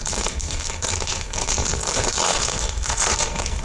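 Plastic cello-pack wrapper of a trading card pack crinkling as gloved hands pull and tear it open. The crackling runs throughout, is loudest about halfway through, and has one sharp crackle near the three-quarter mark.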